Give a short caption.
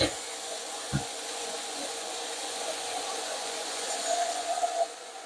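Pork ribs sizzling in a frying pan, under a steady whirring hum.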